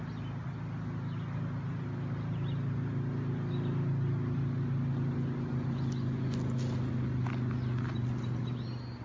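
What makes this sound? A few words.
vehicle engine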